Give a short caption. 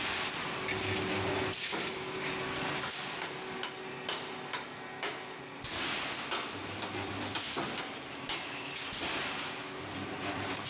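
Automatic rebar mesh welding machine running.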